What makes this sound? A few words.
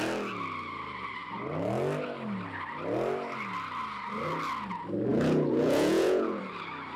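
car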